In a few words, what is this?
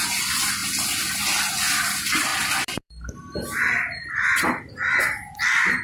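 bird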